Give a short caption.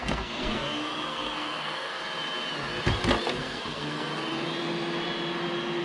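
iRobot Roomba j7 robot vacuum running, its motors giving a steady whine.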